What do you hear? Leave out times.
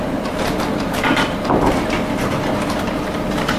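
Computer keyboard keys clicking in irregular bursts of typing over a steady room hum.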